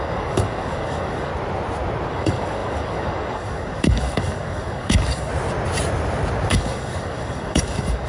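Wooden-handled pickaxe striking grassy soil while digging a hole: about six separate blows, one to two seconds apart, the loudest about four seconds in.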